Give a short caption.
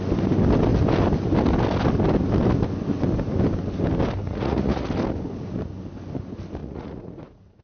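Vintage Albatross runabout speedboat running flat out, its Coventry Climax engine with twin Weber carburettors humming steadily under heavy wind buffeting on the microphone and the hull slamming through chop.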